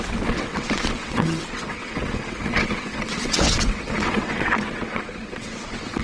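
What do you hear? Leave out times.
Canyon Torque:ON electric mountain bike riding fast down a dirt forest singletrack: steady tyre and rolling noise broken by frequent irregular knocks and rattles as the bike goes over the rough trail.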